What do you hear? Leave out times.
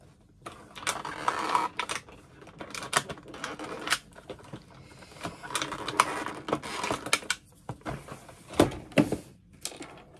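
Hands unwrapping and opening the packaging of a beauty advent calendar item: rustling and crinkling mixed with quick clicks and snaps.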